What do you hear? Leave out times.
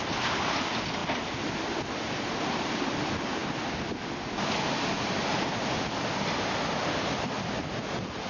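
Hurricane wind and rain: a dense, steady rush of wind noise buffeting the microphone, with a few abrupt changes in level.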